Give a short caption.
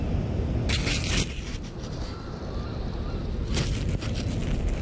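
Wind buffeting the microphone, a steady low rumble. It is broken by a few short scraping, rattling noises.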